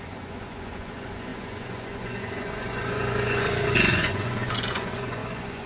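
A motor vehicle's engine passing by: its note swells to a peak about three and a half seconds in, then drops in pitch as it fades. A few sharp clicks sound around the peak.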